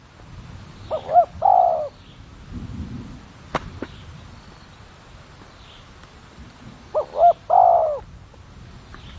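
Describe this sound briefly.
Spotted dove (tekukur) cooing.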